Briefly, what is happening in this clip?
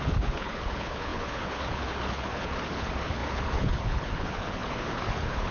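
Steady rush of water over the Koiteli rapids in the rain, with a couple of low wind thumps on the microphone.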